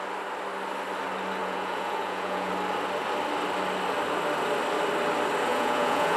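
A pair of Class 86 electric locomotives approaching at the head of a Freightliner container train, their traction motors and cooling fans giving a steady hum with a rushing noise that grows steadily louder as they draw near.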